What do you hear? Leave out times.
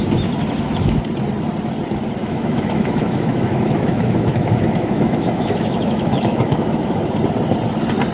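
Miniature railway train running along the track, heard from a carriage at the back: a steady hum from the small locomotive and the rumble of wheels on rail, with occasional clicks.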